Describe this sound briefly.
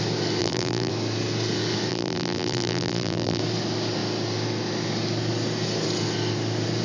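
Aluminium rescue boat's engine running steadily at speed, under a dense rush of wind and water. A few brief knocks as the hull bounces over waves.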